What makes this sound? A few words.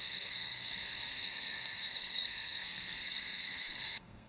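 trill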